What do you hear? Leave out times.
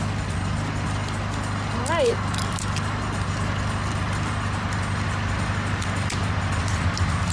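Birch bark and kindling being handled at a small cast-metal woodstove.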